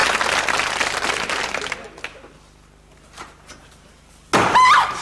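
Studio audience applause and laughter dying away about two seconds in. Near the end comes a brief, loud vocal sound with a sliding pitch.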